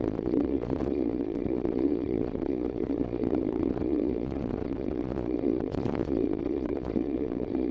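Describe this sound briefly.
Steady road and engine noise of a moving vehicle, with a few light clicks scattered through.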